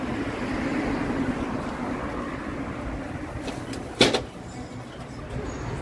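Street traffic going by: the noise of a passing vehicle swells about half a second in and slowly fades. A single sharp knock sounds about three and a half seconds in.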